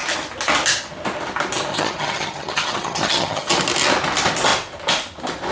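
Cardboard miniature boxes and their packaging being handled: a busy run of light clicks, scrapes and rustles as the boxes are moved and opened.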